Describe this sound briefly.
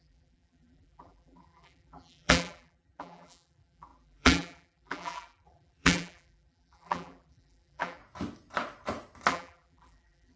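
Kitchen knife chopping on a plastic cutting board.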